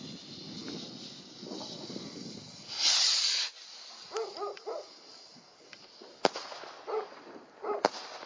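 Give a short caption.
Backyard fireworks.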